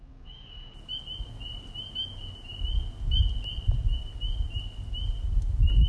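High-pitched chirping calls repeated about three times a second over a steady high trill, a spring chorus of small animals. A low rumble of wind on the microphone grows from about halfway through.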